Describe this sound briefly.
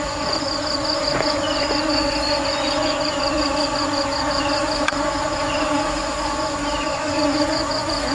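Steady buzzing drone of honey bees.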